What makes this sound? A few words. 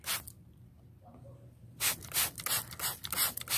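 spray bottle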